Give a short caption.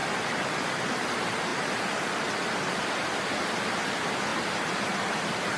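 Steady rush of water from a low waterfall spilling into a shallow, rocky stream, even and unchanging throughout.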